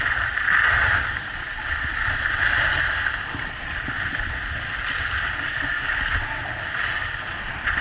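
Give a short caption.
Sliding down a groomed ski slope: snow hissing and scraping under the edges, with wind rumbling on the microphone.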